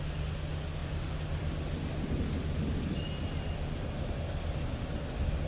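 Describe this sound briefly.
A bird's short, high, down-slurred chirps, repeated irregularly, with a few brief raspier calls mixed in, over a steady low background rumble.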